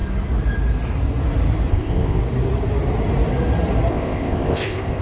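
New York City subway train running through the station with a loud, steady rumble that grows louder over the first two seconds, a faint whine riding on it, and one sharp click near the end.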